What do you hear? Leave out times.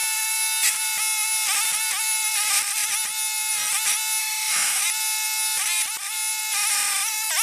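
Toro STX-38 stump grinder running hard, its cutter wheel grinding into a stump. The engine note holds steady but dips briefly several times as the teeth bite into the wood and load it.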